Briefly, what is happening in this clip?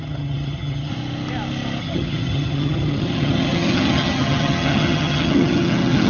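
ATV engine running and revving as the quad drives across a sand dune, its pitch rising and falling with the throttle.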